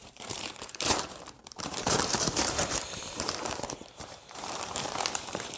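Brown paper mailer being torn open and handled, and the belt in its clear plastic bag pulled out: irregular crinkling of paper and plastic, with a sharp crack about a second in.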